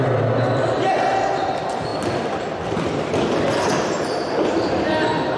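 Futsal play in an echoing sports hall: a din of voices calling, with the ball thudding as it is kicked and bounced on the wooden floor, the strikes coming more often in the second half.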